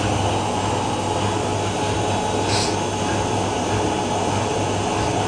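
Miele W5748 front-loading washing machine spinning steadily at 1200 rpm in its final spin, a continuous hum and whir, with the Whirlpool AWM 1400 beside it getting ready for its next spin burst. A brief hiss comes about two seconds in.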